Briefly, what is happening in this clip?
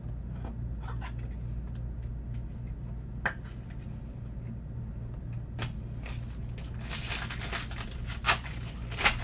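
Trading cards being handled and shuffled with faint clicks.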